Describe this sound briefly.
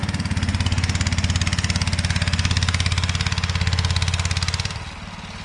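Sears Suburban 12 garden tractor's Tecumseh engine running steadily while the tractor plows snow.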